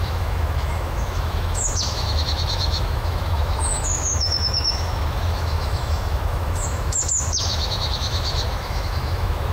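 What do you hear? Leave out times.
Songbirds singing in woodland.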